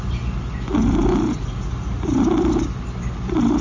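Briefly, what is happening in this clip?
Domestic cat purring close up while being stroked.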